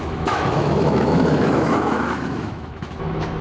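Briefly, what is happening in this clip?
Skateboard wheels rolling over stone paving in several long runs, with a few sharp clacks of the board between them.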